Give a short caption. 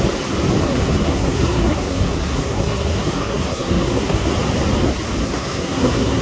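Whitewater of the Rogue River's Rainie Falls rapid, running at about 4,100 cfs, rushing steadily and loudly.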